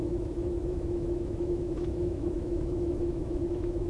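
Container ship's engine heard across the water as a steady low rumble with a constant hum.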